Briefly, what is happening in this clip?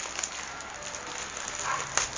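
Clear plastic bag crinkling and crackling as hands press and smooth the folded T-shirt inside it.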